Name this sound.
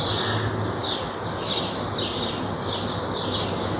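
chirping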